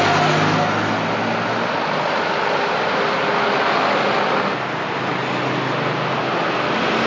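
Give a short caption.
Road traffic passing on a street.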